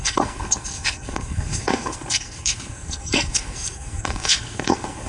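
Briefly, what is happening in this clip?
Tennis ball being struck and bouncing on a hard court during a hitting rally: sharp pops at uneven intervals.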